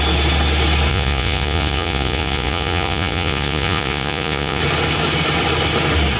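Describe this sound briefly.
Small personal blender's motor running steadily, puréeing steamed cauliflower with butter and cream into a mash.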